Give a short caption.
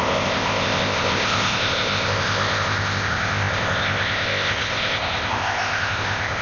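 Tractor diesel engine running steadily under load as it pulls a plough through stubble.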